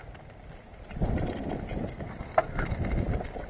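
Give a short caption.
Handling clatter of an aluminium mess tin and its clip-on pot grip as it is lifted.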